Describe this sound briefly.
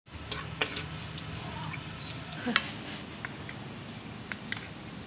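Kitchen handling sounds.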